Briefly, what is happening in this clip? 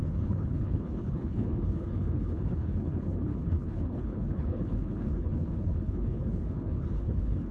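Inside the cabin of an Airbus A321 landing.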